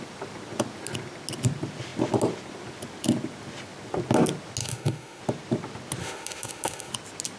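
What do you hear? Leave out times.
Small screwdriver prying at the retaining clip on the back of a lock cylinder's brass plug: metal scraping and irregular sharp clicks, about half a dozen of them louder snaps.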